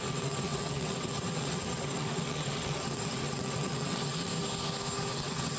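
Steady drone of idling aircraft turbine engines, with a constant high whine over a rushing noise that neither rises nor falls.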